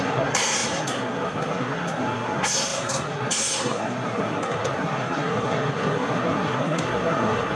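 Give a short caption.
Steady roar and hum of a hot-glass studio's glory-hole burner and blowers, with about six short clinks of steel tools against the glass spread through.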